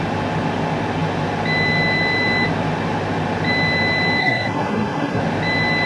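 Cosori Dual Zone air fryer sounding its end-of-cooking alert: three long, steady, high beeps about two seconds apart, the signal that the timers on both drawers have finished. Under the beeps its fans keep up a steady whir, still running after the cook ends.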